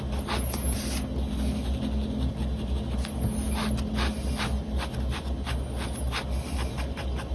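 Ballpoint pen hatching on sketchbook paper: faint, irregular short scratching strokes over a low steady hum.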